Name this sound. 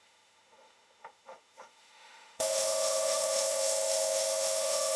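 compressed air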